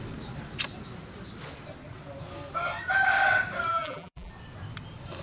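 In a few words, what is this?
rooster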